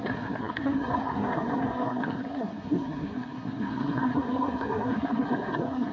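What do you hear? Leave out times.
Underwater sound heard through a waterproof camera housing: a steady muffled rumble with a faint hum in it, and bubbling from the snuba divers' regulators as they exhale.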